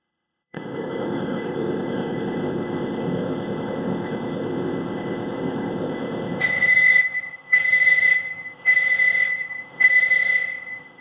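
LG over-the-range microwave oven running with a steady hum that starts about half a second in and stops about six and a half seconds in, followed by four high beeps about a second apart signalling the end of the heating cycle.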